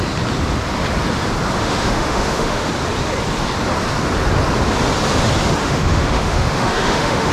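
Ocean surf breaking and washing against a rock ledge, with wind buffeting the microphone: a steady rush of noise that swells a little around the middle.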